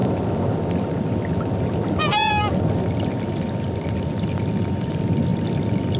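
Steady low rush of wind-ruffled lake water, with one short pitched call from a waterbird about two seconds in.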